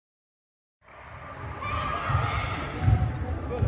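Silent for about the first second, then a basketball being dribbled on a gym floor, a few bounces under a second apart, with players' and spectators' voices over it.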